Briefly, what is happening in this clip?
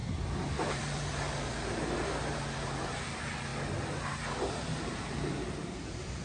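Pressure washer running while a wand sprays water onto tractors: a steady hiss of spray over a low machine hum that fades in and out.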